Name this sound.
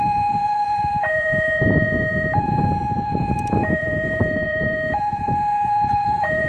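level crossing alarm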